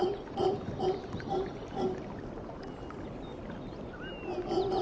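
Mantled howler monkeys howling in a rhythmic series of deep grunts, about two a second. The calls pause a little over two seconds in and start again near the end.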